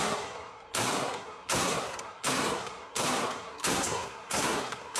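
Eight loud shots from a 5.56 AR pistol with a 7.5-inch barrel and a bare threaded muzzle, with no muzzle device fitted. They are fired at a steady pace about three-quarters of a second apart, and each leaves a long ringing tail.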